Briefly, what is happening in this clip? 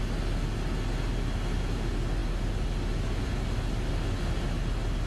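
Helicopter in flight heard from inside the cabin: a loud, steady drone of engine and rotor, heaviest in the deep bass, with faint steady whining tones above it.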